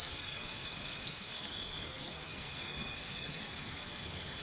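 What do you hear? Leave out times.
Insects calling.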